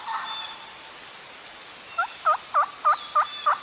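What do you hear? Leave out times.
Wild turkey calling.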